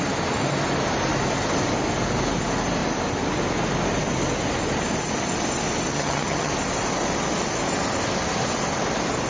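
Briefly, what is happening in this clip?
Concrete-cutting equipment running with its engine-driven power unit: a loud, steady machine noise that holds without a break.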